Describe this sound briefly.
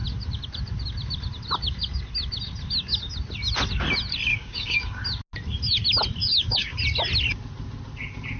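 Chickens.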